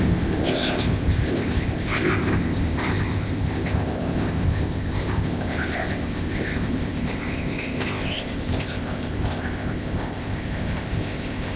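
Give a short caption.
Freight train cars rolling past close by: a steady, loud rumble of steel wheels on rail, with irregular clicks as the wheels cross rail joints and now and then a brief wheel squeal.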